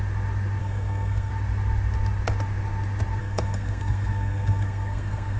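Computer keyboard keystrokes, a few separate clicks spread out, over a steady low hum with a faint steady high tone.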